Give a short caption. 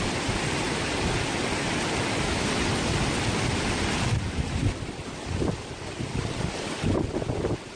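Heavy rain falling in strong wind: a steady rush of downpour, with wind buffeting the microphone.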